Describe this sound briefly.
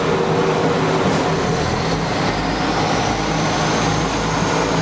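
London Midland Class 172 diesel multiple unit running along the platform, its engine giving a steady low hum.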